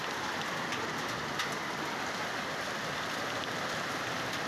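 Heavy rain mixed with hail falling steadily on the ground and nearby surfaces: an even hiss with scattered sharp ticks.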